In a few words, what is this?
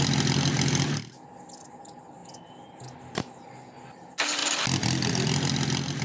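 engine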